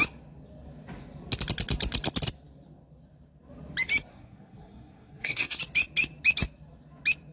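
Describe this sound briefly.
Rosy-faced (peach-faced) lovebirds calling: shrill, high chirps in short rapid bursts.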